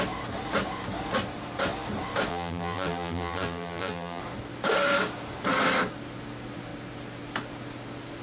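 Inkjet all-in-one printer at work: a regular click about every half second, ten in a row, then two short whirs as a printed sheet is fed out, and one last click near the end.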